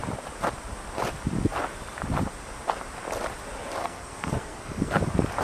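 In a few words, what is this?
footsteps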